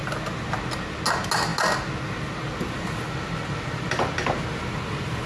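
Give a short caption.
A utensil clinking and knocking against a canning funnel and glass jars while the jars are filled with pickle mixture.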